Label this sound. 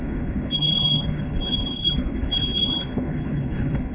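smoke alarm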